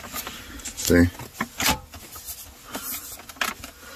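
Plastic centre-console trim of a BMW E70 X5 snapping into its clips under hand pressure: one sharp click about two seconds in, with a few fainter clicks and taps later on.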